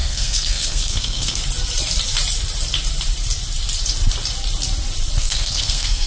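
Cumin seeds sizzling in hot oil in a kadai, a steady hiss full of fine crackles as the seeds fry at the start of a tadka, with one soft knock a little past the middle.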